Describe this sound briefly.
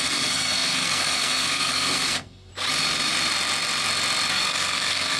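Cordless drill driving a long Torx-head screw into a 2-inch wood board.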